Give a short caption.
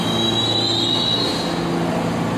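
R46 subway cars running past with a steady low hum and the wheels squealing in high, wavering screeches.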